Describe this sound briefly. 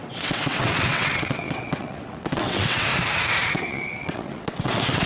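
Daytime aerial fireworks.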